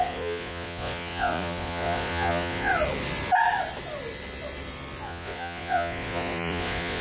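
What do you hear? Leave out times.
Electric dog grooming clippers buzzing steadily through a belly and sanitary trim.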